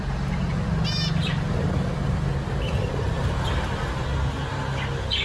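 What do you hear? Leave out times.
A flock of budgerigars chattering.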